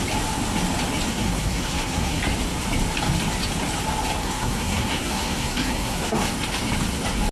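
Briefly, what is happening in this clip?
Heavy rain and hail falling in a thunderstorm.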